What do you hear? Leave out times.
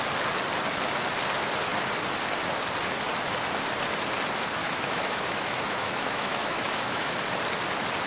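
Steady rain falling.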